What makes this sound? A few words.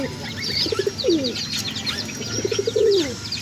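pigeon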